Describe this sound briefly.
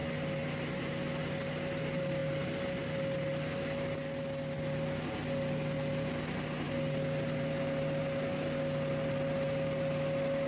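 Heavy industrial machinery running loud and steady: a constant hum and rush of noise with a steady whine on top.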